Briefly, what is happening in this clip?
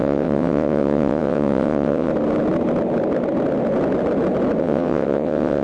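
A vehicle engine runs while driving along a gravel road, under heavy wind and road noise.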